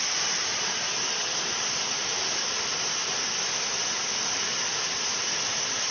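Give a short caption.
Small waterfall splashing over rocks into a shallow pool: a steady, even rush of falling water.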